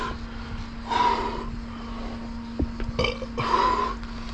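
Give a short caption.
A rock climber breathing hard and rhythmically while climbing.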